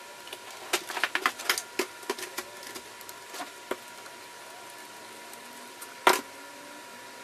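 Rapid clicks and knocks of metal parts being handled as the twist-throttle grip is worked off an outboard motor's tiller handle, with scattered ticks afterwards and one loud knock about six seconds in.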